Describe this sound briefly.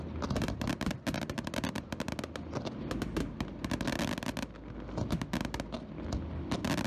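An aerial fireworks display: shells bursting in rapid succession, many sharp, loud bangs over a continuous low rumble.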